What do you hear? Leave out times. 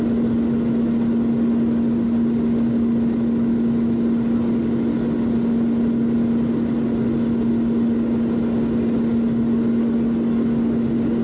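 Cabin noise inside a Boeing 717, heard at a window seat right beside its rear-mounted Rolls-Royce BR715 turbofan: a loud, steady rushing noise with a strong, unchanging hum held at one pitch.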